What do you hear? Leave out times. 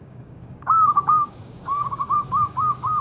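Zebra dove (perkutut) cooing.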